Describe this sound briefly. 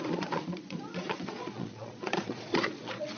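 Scattered small clicks and rustles of toy-car packaging being handled as the strings holding the cars are taken out, with a faint voice in the background.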